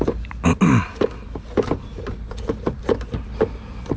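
Microfiber cloth scrubbing the inside of a plastic air filter box, making a quick run of short rubbing knocks, about three or four a second. About a second in, a louder squeak falls in pitch as the cloth drags on the plastic.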